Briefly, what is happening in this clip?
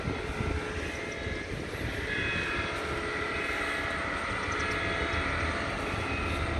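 A heavy truck's diesel engine running steadily at idle, heard close by.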